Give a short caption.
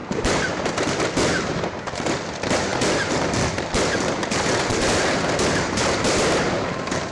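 Fireworks going off all around: a dense, unbroken crackle of many pops and bangs overlapping one another.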